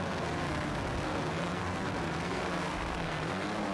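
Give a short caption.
Flexify multirotor drone's motors and propellers humming steadily over a rushing noise as heard from its onboard camera.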